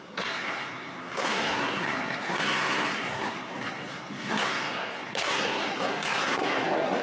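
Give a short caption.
Hockey skate blades scraping and digging into rink ice in a series of about eight sharp pushes.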